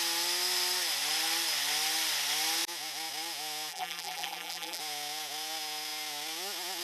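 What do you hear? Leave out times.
Chainsaw running at full throttle in an Alaska chainsaw mill, ripping a black walnut log lengthwise.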